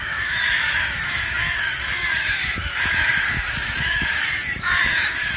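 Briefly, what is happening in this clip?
Crows cawing over a dense, steady chatter of bird calls that runs on without a break, with a low rumble underneath.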